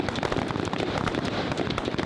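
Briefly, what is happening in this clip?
Rifle fire from several shooters at once.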